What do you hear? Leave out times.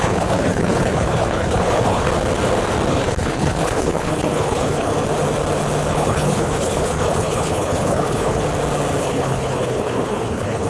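Riding in a procession of motorbikes on a 1997 Honda CBR600F: the sports bike's inline four-cylinder engine running under way, mixed with the other bikes and wind noise on the helmet-mounted microphone.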